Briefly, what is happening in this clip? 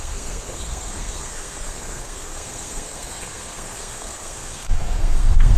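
Insects chirping in a steady, evenly repeating high-pitched pattern.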